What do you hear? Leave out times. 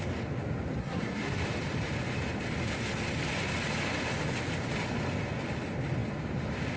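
Storm wind buffeting the microphone, with wind-driven rain hissing and small waves splashing against the shore.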